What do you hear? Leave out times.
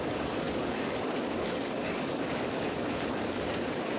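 Heavy rain falling steadily on dense leafy vegetation, an even rushing hiss throughout.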